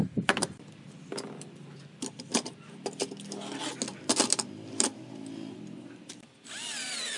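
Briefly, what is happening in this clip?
Cordless drill-driver driving screws through small metal hinges into pine frames.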